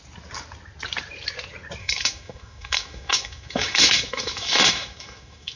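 Irregular crunching and crackling of twigs and leaves as someone pushes through dense mangrove brush, a scatter of small snaps with the loudest crack a little past three and a half seconds in.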